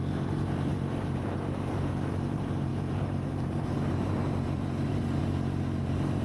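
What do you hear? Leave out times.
A motorcycle engine running steadily at cruising speed, heard from the bike itself with road and wind noise.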